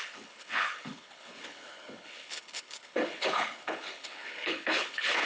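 A wooden panel being pushed and fitted by hand against a wooden fireplace frame: short scrapes and light knocks of wood on wood, two early on their own, then a quick run of them over the last two and a half seconds.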